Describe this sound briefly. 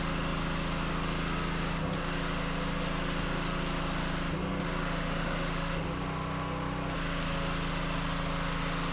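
Pressure washer running steadily, its engine humming under the hiss of the high-pressure spray hitting the vinyl fence.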